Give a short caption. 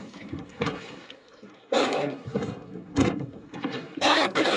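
Knocks and scrapes.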